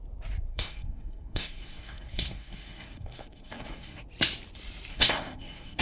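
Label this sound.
grass slashing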